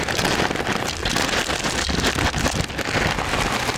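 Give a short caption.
A plastic cereal packet being crinkled and handled right at the microphone.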